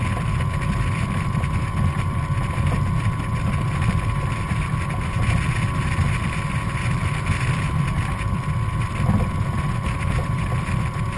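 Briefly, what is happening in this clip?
Evinrude 50 hp E-TEC two-stroke outboard motor running steadily with the boat under way, a constant low rumble with a steady whine over it. Wind buffets the microphone.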